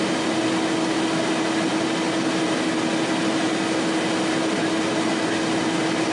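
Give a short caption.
Steady cockpit noise of a Cessna Citation Excel twin-turbofan business jet in flight on approach: an even rush of airflow and engine noise with one steady low hum beneath it.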